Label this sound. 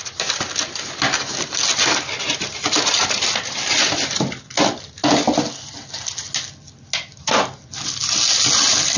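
plastic bag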